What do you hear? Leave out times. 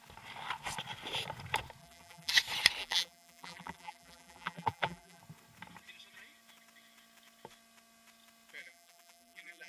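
Clothing and gear rubbing and knocking against a body-worn action camera.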